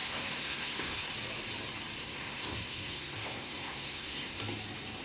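Chopped tomatoes, onions and spices frying in oil in a pot: a steady sizzle that eases a little as it goes, while a wooden spatula stirs them, with a few light scrapes.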